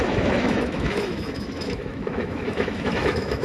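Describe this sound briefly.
Steel roller coaster train (the Superman Krypton Coaster, a B&M floorless coaster) running through its course at speed, heard from the back row: a loud, steady rumble of the wheels on the track.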